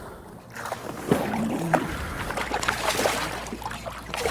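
A hooked smallmouth bass thrashing and splashing at the surface beside a boat, with water sloshing against the hull in several uneven bursts.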